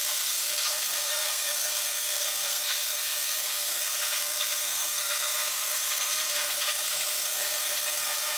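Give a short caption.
Wet-blasting (vapor honing) cabinet in operation: compressed air drives a slurry of fine glass bead and aluminum oxide from the blast gun onto a machined 6061 aluminum part. It makes a steady hiss, with a constant hum underneath.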